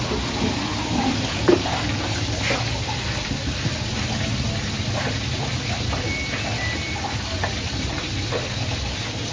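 Samsung Activ Dual Wash top-loading washing machine running on a test cycle after repair, with a steady rush of water in the tub. A couple of light clicks come about one and a half and two and a half seconds in.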